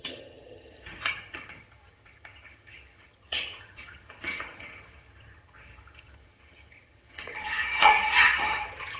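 A steel spoon knocking and scraping against a steel plate and brass pot as rice is served, a few separate light clinks, then a louder stretch of metal cookware clattering and scraping near the end.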